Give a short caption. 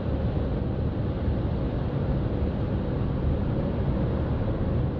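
Kleindienst Euro Combi car wash running, heard from inside the car's cabin: rotating wash brushes and water spray working over the body. A steady, loud, deep noise without pause.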